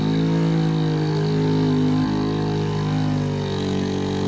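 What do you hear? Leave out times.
ATV engine running hard through deep mud, its pitch dropping and climbing again several times as the throttle is eased and opened, with mud and water splashing from the tyres.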